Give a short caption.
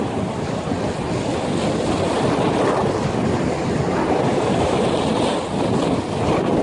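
Storm wind buffeting the microphone over breaking sea waves.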